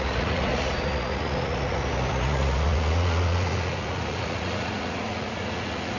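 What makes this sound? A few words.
truck engine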